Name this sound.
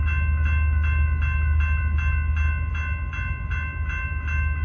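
crossing bell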